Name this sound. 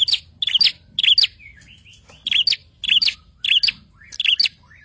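prenjak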